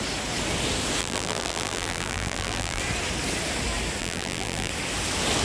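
Small waves washing onto a sandy beach, a steady surf noise that swells and eases, with wind buffeting the microphone.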